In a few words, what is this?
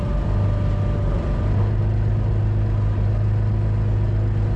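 boat engine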